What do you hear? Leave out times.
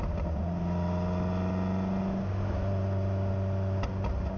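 Lotus Elise S3 1.6's four-cylinder engine and exhaust under way, the revs climbing under acceleration and dropping at the gear changes.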